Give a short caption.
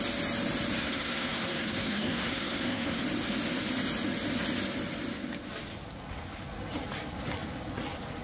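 Steady loud hiss and rumble of a pot cooking over a high-pressure gas burner as red curry paste and coconut cream fry in oil.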